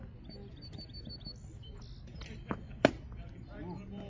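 A single sharp, loud pop about three seconds in, with a smaller knock a moment before it: a pitched baseball smacking into the catcher's leather mitt.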